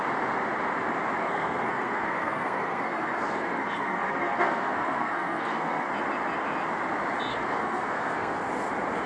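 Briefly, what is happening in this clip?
Steady wash of city road traffic, with a few brief knocks along the way.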